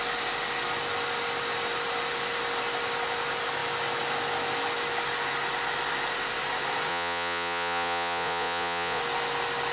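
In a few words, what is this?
jigsaw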